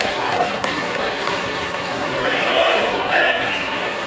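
Indistinct crowd chatter echoing in a gymnasium: many overlapping voices with no single clear speaker, and a few faint knocks.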